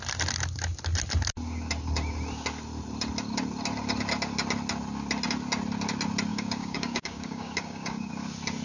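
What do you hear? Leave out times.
Paper sachet rustling as drink powder is shaken into paper cups.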